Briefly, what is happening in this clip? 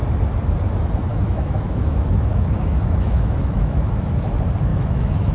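Steady low outdoor rumble without any rise or fall, with a few faint short ticks.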